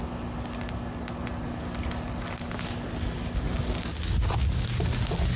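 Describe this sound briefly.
A small pile of dry kudzu and damp oak leaves burning after a ferro-rod spark, crackling and popping throughout. A low rumble runs underneath.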